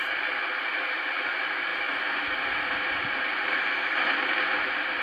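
Superstar SS-3900 Black CB transceiver's speaker giving out steady receiver static, an even hiss on an idle channel between transmissions.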